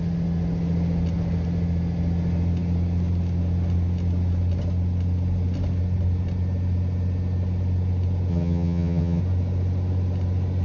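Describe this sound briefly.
Diesel engine of an Alexander Dennis Enviro400 double-decker bus, heard inside the passenger saloon, running at a steady speed with a loud, deep drone that holds its pitch: the bus has a blown exhaust.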